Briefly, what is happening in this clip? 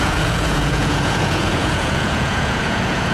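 London Ambulance Service sirens alternating between a slow wail that rises and falls and a fast yelp, with the ambulance's engine rumble and traffic noise in the gaps between.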